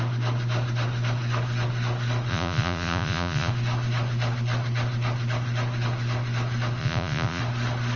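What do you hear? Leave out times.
Miele Touchtronic W3033 front-loading washing machine running a wash, its drum turning with water sloshing in a regular swishing pulse over a steady motor hum.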